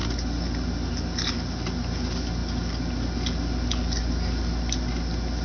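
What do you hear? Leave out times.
Pringles potato crisps crunching as two people bite into them.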